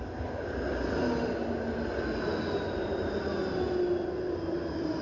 Sound effects > Vehicles
Tram sound in Tampere Hervanta Finland